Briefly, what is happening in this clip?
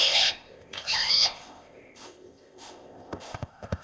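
Indian ringneck parakeet calling.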